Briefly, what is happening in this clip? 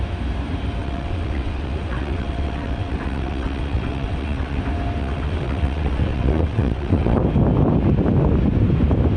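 Escalator running: a steady low hum and rumble with a faint tone that comes and goes.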